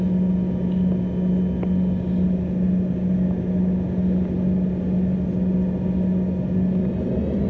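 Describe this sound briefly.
Cabin sound of an Embraer ERJ-145's rear-mounted Rolls-Royce AE 3007 turbofans running at low power as the jet taxis, a steady hum over rumble.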